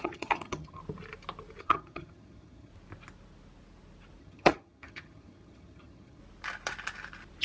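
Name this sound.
blender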